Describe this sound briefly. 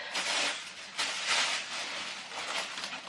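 Plastic packaging rustling and crinkling as it is handled.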